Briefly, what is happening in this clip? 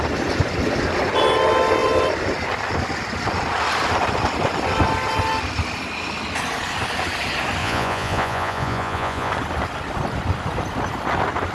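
Road traffic and wind rush on the microphone, heard from a moving scooter in city traffic.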